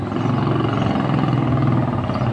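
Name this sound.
motorcycle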